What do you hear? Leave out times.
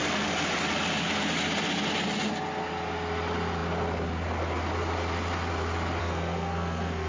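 The 46-horsepower naturally aspirated four-cylinder Kubota diesel of a 2001 Bobcat 773G skid steer running hard as the machine drives across gravel.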